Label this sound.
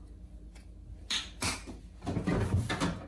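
kitchen utensils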